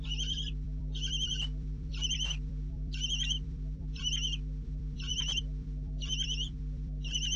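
Barn owlets in the nest box calling, a short wavering call repeated about once a second, over a steady low electrical hum.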